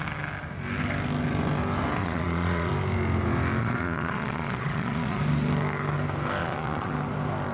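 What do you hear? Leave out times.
Blown big-block V8 in a Mazda E2200 truck revving hard through a long burnout, its pitch dipping and climbing again and again as the throttle is worked, over the hiss of the spinning rear tyres.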